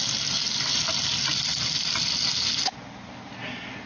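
Kitchen tap running, a thin stream of water pouring into a stainless steel pot full of raw peanuts to fill it. The water stops abruptly with a click near three seconds in.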